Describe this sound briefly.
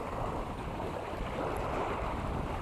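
Small waves lapping and breaking along the shoreline in a steady, swelling wash, with wind gusting on the microphone.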